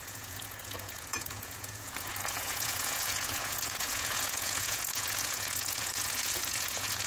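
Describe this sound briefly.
Oil sizzling faintly as triangular pastilla-leaf briouats shallow-fry in a frying pan.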